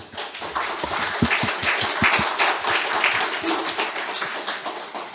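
Audience applauding, swelling about half a second in and dying away near the end.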